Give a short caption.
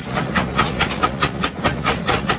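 Belt-driven mechanical power hammer pounding a red-hot steel bar being forged into a pickaxe: rapid, regular blows over a steady low hum of the running machine.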